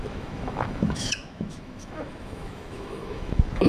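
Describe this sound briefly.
Marker pen squeaking and scratching on a whiteboard in short strokes as small circles are drawn.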